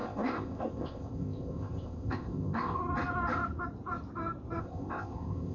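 Chickens clucking in short, sharp calls, with a longer held call about two and a half seconds in.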